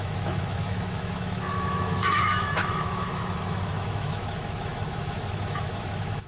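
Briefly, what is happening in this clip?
Large John Deere farm tractor's diesel engine idling steadily.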